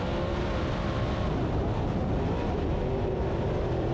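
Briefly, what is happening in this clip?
Dirt Late Model race car's V8 engine running at racing speed, heard from inside the cockpit.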